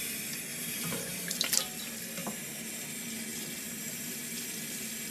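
Kitchen mixer tap running into a stainless steel bowl, filling it with water. There are a few clanks of the bowl about one and a half seconds in.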